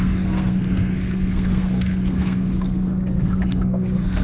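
Minn Kota electric trolling motor holding the boat on spot-lock, a steady low hum, with wind rumble on the microphone and a few faint ticks.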